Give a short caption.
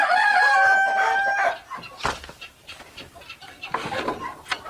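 Chickens in a coop.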